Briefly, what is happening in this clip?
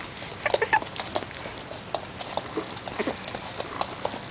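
Maltese puppies shuffling about in a plush dog bed: irregular soft clicks and rustles.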